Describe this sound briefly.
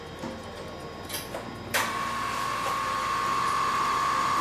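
A few clicks and knocks as the flywheel is set in position.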